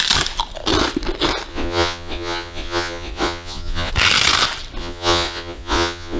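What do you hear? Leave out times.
Close-miked eating: a person chewing and biting into food, with a run of soft crackly chewing noises and several louder crunchy bites scattered through.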